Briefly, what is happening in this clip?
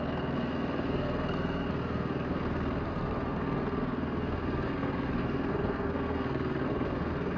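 Wooden boat's engine running steadily under way, a constant drone that holds one pitch throughout.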